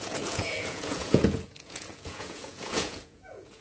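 Plastic packaging crinkling and rustling as a plastic-bagged garment and air-cushion packing are handled and lifted out of a cardboard box. There are louder rustles a little over a second in and again around three seconds.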